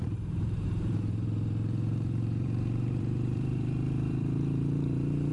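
Harley-Davidson V-twin motorcycle engine running steadily at cruising speed, with a brief dip in the engine note near the end.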